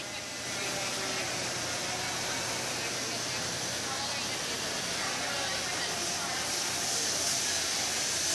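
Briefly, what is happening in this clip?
Sheep bleating.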